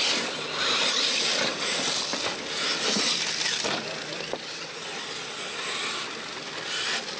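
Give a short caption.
Battery-electric Losi LMT radio-controlled monster trucks racing on a dirt track: a rushing hiss of tyres churning loose dirt, with several knocks from bumps and landings.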